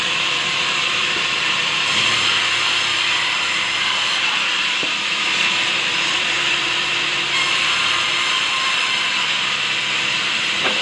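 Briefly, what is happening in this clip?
Sawmill band saw running steadily as it rips lengthwise through a large log of soft wood, a continuous loud rasp of the blade in the timber.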